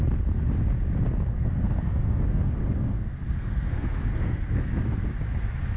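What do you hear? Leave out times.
Steady, loud wind rushing and buffeting over an action camera's microphone as a handbike descends a mountain road at high speed.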